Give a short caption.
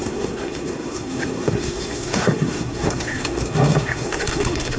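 Scattered light metallic clicks, taps and scrapes of bolts being handled and threaded by hand into an engine's intake manifold.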